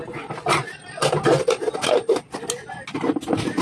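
Kitchen knife cutting carrot into small pieces on a wooden cutting board, a run of irregular knocks and taps, with the clatter of a blender's chopper attachment being handled near the end.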